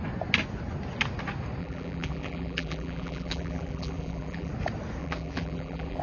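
Footsteps climbing stone steps: irregular sharp clicks and scuffs, roughly one every half second to a second, over a steady background hiss.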